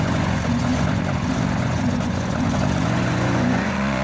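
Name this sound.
paramotor engine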